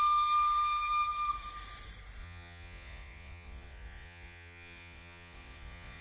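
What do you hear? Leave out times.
Steam locomotive whistle sounding a chord of several notes.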